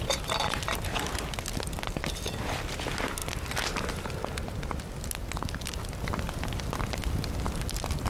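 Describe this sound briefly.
Wood campfire crackling.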